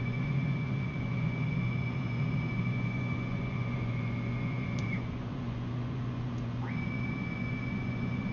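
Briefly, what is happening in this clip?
Boxford 190VMC benchtop CNC mill running with its spindle turning, a steady hum.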